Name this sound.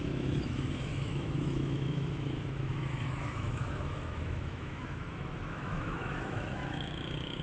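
traffic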